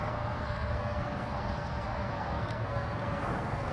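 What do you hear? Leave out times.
Steady outdoor background noise, with a faint hum that drifts slowly lower in pitch.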